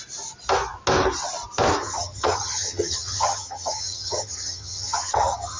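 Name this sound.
whiteboard eraser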